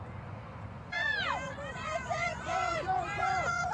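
Spectators yelling and cheering in high-pitched voices, starting suddenly about a second in over background crowd chatter.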